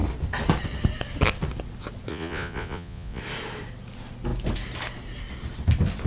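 Irregular rustling and soft thumps of a kitten scrambling and pouncing on a bed blanket, mixed with handling noise from the moving camera. The sounds are busiest about half a second in and again near the end.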